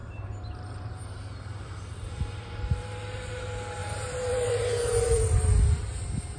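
Radio-controlled model airplane flying past: a steady propeller hum that grows louder and drops in pitch about five seconds in as it passes.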